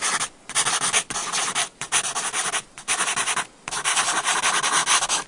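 Scratchy writing strokes on paper, five of them in a row with short breaks between, ending about a second before the end.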